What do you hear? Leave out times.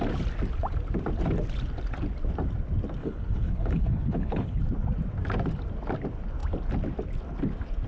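Kayak on the sea with wind rumbling on the microphone and irregular knocks and slaps against the hull.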